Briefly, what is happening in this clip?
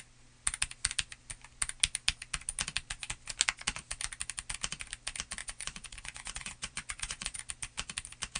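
Typing on a MelGeek Modern97 mechanical keyboard with Kailh Box Tactile switches and DS ABS MCR-profile keycaps.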